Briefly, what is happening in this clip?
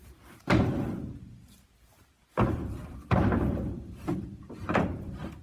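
Loose wooden boards being dropped and set down on a wooden plank deck: five or six separate hollow knocks.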